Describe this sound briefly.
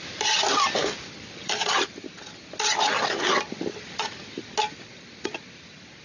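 A metal ladle stirring and scraping in a metal cooking pot of meat and diced vegetables frying over a wood fire, with faint clinks over a steady hiss.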